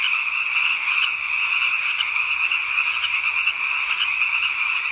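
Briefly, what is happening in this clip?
A dense, unbroken chorus of many frogs calling, an even, rapidly pulsing wash of calls with no pauses.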